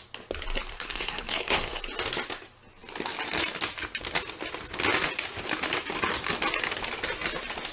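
Paper takeout bag crinkling and rustling as it is handled and opened, a dense crackle that stops briefly about two and a half seconds in.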